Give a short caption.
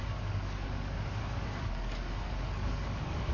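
Jeep engine running with steady, loud road noise on a rough off-road track, heard from on board the moving vehicle.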